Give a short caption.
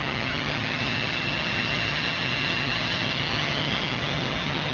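Avro RJ85's four Honeywell LF507 turbofans spooling up for take-off.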